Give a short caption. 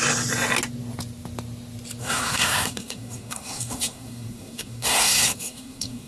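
Pencil lead scratching across plywood in a series of short strokes, marking layout lines around the soldering station's parts.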